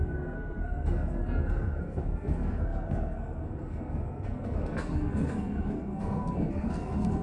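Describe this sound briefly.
Electric bus riding, heard from inside: a traction-motor whine that slowly falls in pitch.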